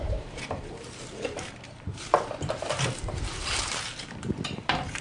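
Kitchen knives chopping vegetables on cutting boards: irregular light taps and knocks as the blades strike the boards, with several people cutting at once.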